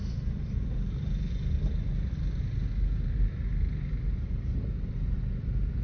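Steady low rumble of a car driving slowly, heard from inside the cabin: engine and tyres on a rough sandy dirt road.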